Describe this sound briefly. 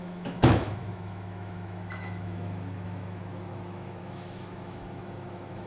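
IFB 30BRC2 convection microwave oven: a light knock.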